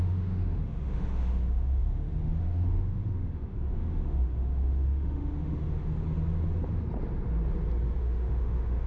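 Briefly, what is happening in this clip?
Volkswagen T5 van's 2.0 TDI four-cylinder diesel engine and road noise while driving.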